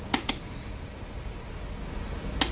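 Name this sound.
push button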